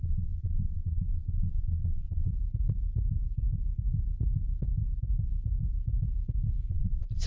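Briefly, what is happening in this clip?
Loud, low heartbeat-like throbbing laid as a dramatic sound bed, pulsing steadily.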